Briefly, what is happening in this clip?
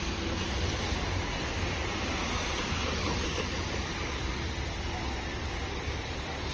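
Street traffic with Bombardier Flexity trams on the rails.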